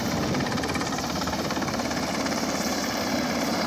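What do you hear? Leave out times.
Helicopter flying low overhead, its rotor and engine running loud and steady. The uploader takes it for a military aircraft.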